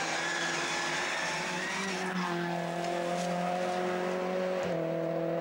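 Rally car passing close at full throttle, its engine note held high and steady. The engine breaks off briefly about four and a half seconds in, then picks up again.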